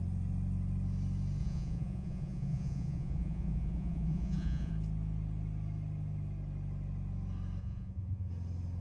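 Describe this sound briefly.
Alfa Romeo engine cold-started.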